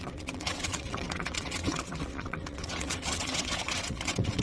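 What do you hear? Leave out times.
Plastic bag of frozen dumplings crinkling and rustling in the hands as it is opened and tipped over the pot, a dense run of irregular crackles, over a steady low hum.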